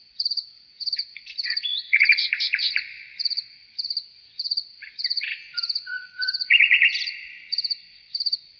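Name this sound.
cricket, birds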